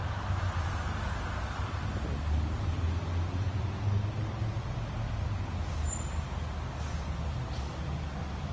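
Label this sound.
bus engine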